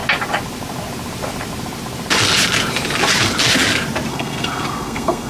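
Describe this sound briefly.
Small metal parts clicking and knocking as a tail-lamp bracket and its bolts are handled and fitted to a motorcycle's rear fender.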